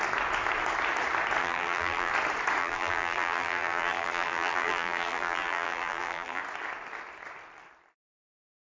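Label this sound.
audience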